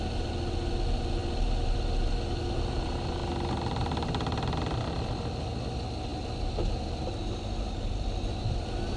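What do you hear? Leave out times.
Engine bay of a 2019 Chevy Silverado at low speed: the engine running.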